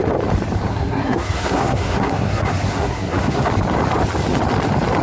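A motorboat under way: wind buffeting the microphone over the steady low drone of the boat's engine, with water rushing past the hull.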